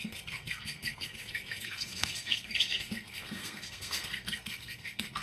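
A fork beating a raw egg in a glass bowl: fast, even strokes of the metal tines scraping and clicking against the glass, about five a second.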